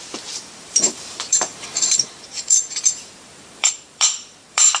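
A tool tapping on metal about a dozen times, at an irregular pace, each tap with a short high metallic ring. It is knocking a pressed-on part off a variable-geometry turbocharger's core.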